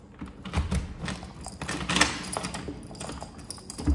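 A bunch of keys jangling and clicking as a key is worked into a door lock and turned: a run of irregular small metallic clicks and rattles, with the loudest clatter near the end.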